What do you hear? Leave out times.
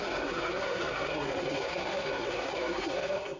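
Brother LX3817 electric sewing machine running steadily as it stitches through cloth, motor and needle mechanism whirring at an even speed.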